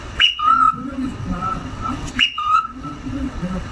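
A whistled call, a sharp rising note followed by a lower held note, repeated three times about two seconds apart, each repeat alike.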